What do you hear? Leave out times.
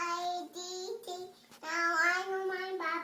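A toddler girl singing wordless held notes in short phrases.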